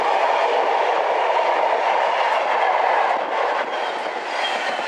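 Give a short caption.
Heritage passenger train passing at speed, led by a Renfe 289 electric locomotive with historic coaches behind.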